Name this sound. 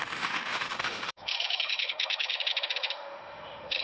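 kingfisher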